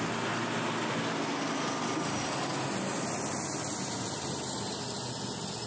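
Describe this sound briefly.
Wood-Mizer LT35 HD sawmill running steadily as its saw head is driven down the track and back.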